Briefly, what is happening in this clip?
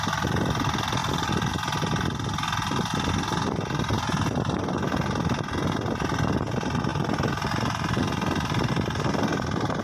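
Small diesel engine of a power weeder running, rough and uneven.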